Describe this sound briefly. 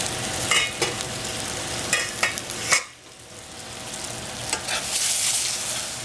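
Food sizzling as it fries in oil in a pan.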